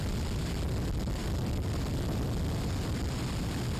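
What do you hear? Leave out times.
Girlevik waterfall's cascades pouring over the rocks close by: a loud, steady rush of falling water, heaviest in the low rumble.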